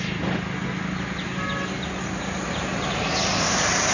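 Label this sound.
vehicle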